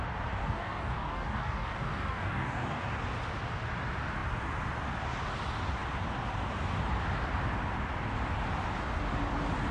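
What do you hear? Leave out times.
Motorway traffic passing close by at speed.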